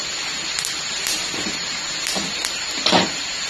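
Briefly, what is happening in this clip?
Sparse sharp crackles and pops from corn cobs roasting over campfire embers, with a steady high whine behind them.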